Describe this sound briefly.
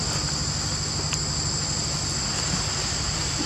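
Insects chirring steadily outdoors at two constant high pitches.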